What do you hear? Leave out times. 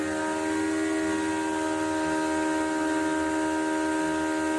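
Honda CB1100F's inline-four engine running hard on a chassis dynamometer.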